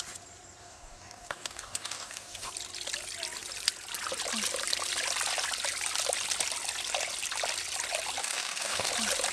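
Water poured from a bottle into an aluminium pot of rice, splashing and trickling onto the grains as they are washed. A few light knocks come first, and the pouring grows louder from about three and a half seconds in.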